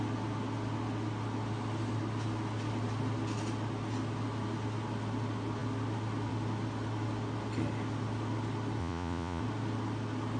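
Steady low hum with a faint hiss: background room noise, without speech.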